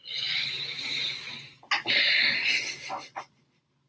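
A woman breathing out audibly into a close microphone: two long breathy exhales, each about a second and a half, with no voice in them.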